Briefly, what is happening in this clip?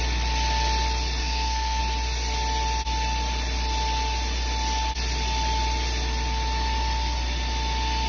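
Belt grinder running steadily, a constant whine over a low motor hum, while green G10 handle scales with pins fitted through them are held to the belt.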